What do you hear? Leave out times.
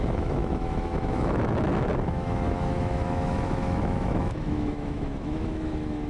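Sport motorcycle engine running at road speed from the rider's seat. Its pitch holds, rises and falls slowly with the throttle and dips briefly a few times, over a steady rush of wind and road noise on the microphone.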